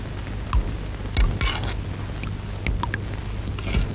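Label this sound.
kitchen utensils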